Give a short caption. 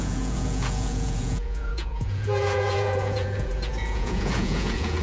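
Diesel locomotive air horn sounding a series of blasts, some short and some longer, over a steady low rumble.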